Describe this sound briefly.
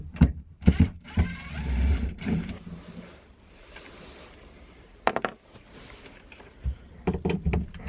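Cordless drill-driver backing out the screws that hold a roof vent's inner frame, running in several short bursts with knocks and clicks of handling in between.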